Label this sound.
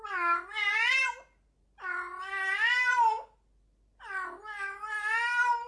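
cat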